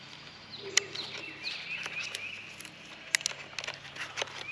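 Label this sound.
birds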